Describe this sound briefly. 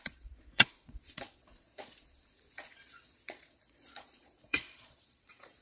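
Dry, burnt grass stalks and twigs crackling, snapping and rustling as they are pulled up and trodden on, in many irregular sharp clicks.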